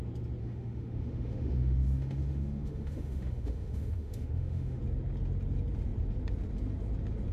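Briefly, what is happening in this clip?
Road and engine noise inside a moving car: a steady low rumble, with a few brief faint hisses.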